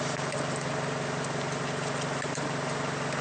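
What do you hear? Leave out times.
A few short, sharp metal clicks from pliers squeezing the locking tab of an ABS sensor line's clip on a truck's front steering knuckle, over a steady low hum.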